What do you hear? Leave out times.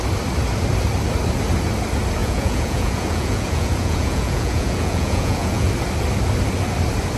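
Shallow river water rushing steadily over rocks: an even, unbroken noise with a strong low rumble.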